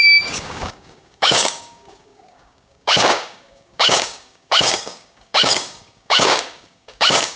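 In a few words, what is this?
airsoft rifle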